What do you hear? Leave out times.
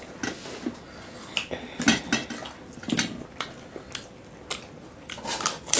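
Close-up eating sounds.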